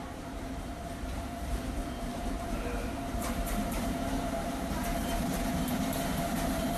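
WAP-7 electric locomotive and its passenger coaches running in on the rails, the rumble growing steadily louder as the train nears. Wheels click over rail joints from about halfway.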